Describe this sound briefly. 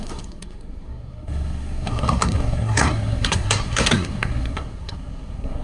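A car engine running at low speed as the tyres roll over objects and crush them, with clusters of crackling and crunching snaps several times.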